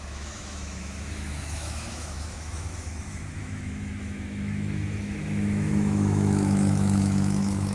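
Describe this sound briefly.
Road traffic: a steady low engine hum.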